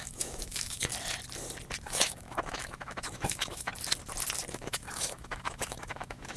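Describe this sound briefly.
ASMR eating sounds: chewing and biting food, a dense, irregular run of wet clicks and crunches.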